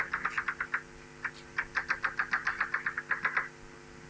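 Chalk tapping on a blackboard as a dashed line is drawn, a quick run of sharp taps, about nine a second. The taps pause briefly about a second in, then start again and stop near the end.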